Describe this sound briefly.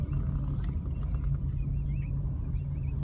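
Steady low hum of a car engine idling.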